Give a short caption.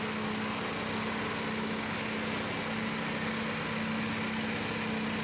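ATV-towed flail mower's 13 hp petrol engine running at a steady speed while its hammer-flail rotor cuts tall grass.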